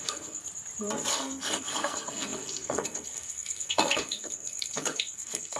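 A spatula scraping and knocking against a wok while a noodle omelette fries in oil, with a few sharp clinks about halfway through and near the end.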